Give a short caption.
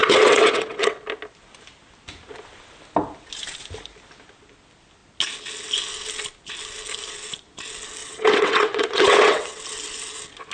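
Scattered knocks and scrapes of an axe head being handled on a wooden workbench.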